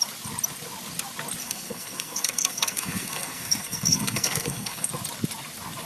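Two harnessed dogs trotting on a dirt road while pulling a sulky, their paws padding unevenly and the cart's shafts and harness clips rattling and knocking.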